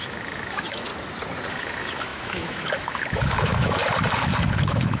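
Herabuna (Japanese crucian carp) splashing in shallow, weedy water during their spawning run: scattered small splashes at first, then a loud burst of churning splashing from about three seconds in.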